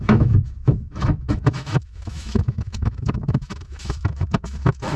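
Wooden sliding door panels being handled and set back into their tracks: a run of irregular knocks and bumps of wood on wood, over a low steady hum.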